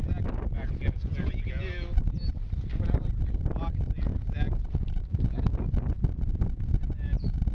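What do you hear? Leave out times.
Wind buffeting the microphone, a constant low rumble, with several people talking indistinctly in the background.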